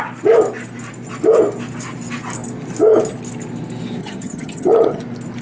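Dogs barking in rough play: five short barks spread across a few seconds, the first the loudest.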